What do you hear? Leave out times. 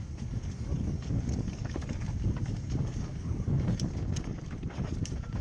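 Wind buffeting a helmet-mounted camera's microphone while a downhill mountain bike rides a rough dirt trail at speed, mixed with the rumble and rattle of tyres and bike over the ground.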